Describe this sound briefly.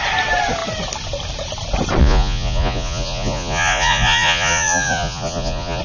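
Roosters crowing again and again, about six calls, over a steady trickle of water running into a koi pond.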